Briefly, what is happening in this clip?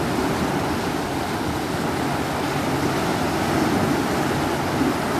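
Water released through a canal lock gate, churning and rushing into the lock chamber as it fills, a steady rushing noise with no let-up.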